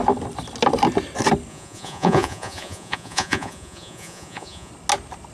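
Plastic clicks and knocks from a car's engine air-filter box as the filter is slid back into the housing and the lid is pressed down onto it. The clicks come in short clusters about once a second, with a last single click about five seconds in.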